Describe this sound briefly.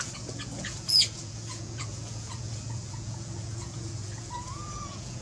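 Chickens clucking in the background.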